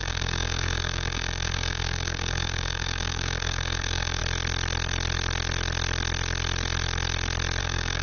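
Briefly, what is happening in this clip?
A loud, steady, unchanging hum made of many fixed tones, with no rhythm and no change in pitch or level.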